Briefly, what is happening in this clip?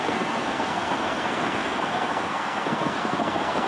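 Airbus A350's Rolls-Royce Trent XWB jet engines making a steady roar as the airliner passes low overhead on landing approach with its gear down.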